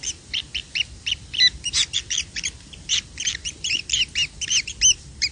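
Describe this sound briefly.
White-throated kingfisher nestlings begging for food, a dense, continuous run of rapid high chirps.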